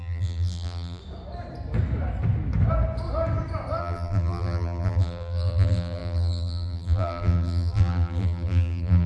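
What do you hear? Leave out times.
Basketball game sounds in a gym hall: the ball bouncing on the hardwood floor and players' and coaches' voices.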